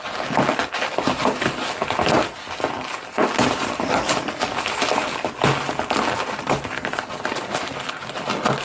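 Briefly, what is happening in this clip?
Cardboard Twinkies box being forced open by hand: irregular crinkling and tearing of the paperboard flaps.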